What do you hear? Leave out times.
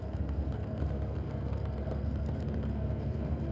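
Detroit Diesel Series 60 diesel engine of a 2002 MCI D4000 coach running steadily under way, heard inside the cabin from the rear seats.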